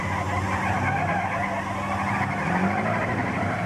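A camo Chevy and a blue Ford pickup pulling against each other in a tug of war: engines revving hard under full load, tires spinning on the pavement. The engine pitch climbs a couple of times.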